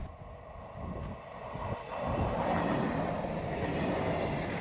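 A vehicle running: a steady rumble that grows louder about two seconds in.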